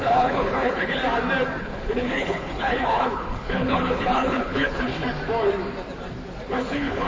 vienna, stephansplatz, solidaritäts kundgebung - wien, stephansplatz, solidaritäts kundgebung
cityscapes, recorded summer 2007, nearfield stereo recordings
international city scapes - social ambiences and topographic field recordings